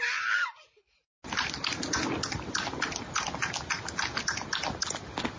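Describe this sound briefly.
Kitten suckling milk from a feeding bottle.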